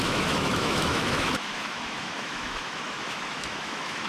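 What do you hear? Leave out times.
Steady rush of wind on the microphone mixed with flowing river water.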